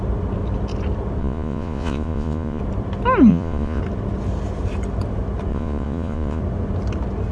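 Someone biting into and chewing a soft chocolate dessert, with faint mouth clicks, over a steady low hum. About three seconds in comes one short, loud call or squeak that falls steeply in pitch.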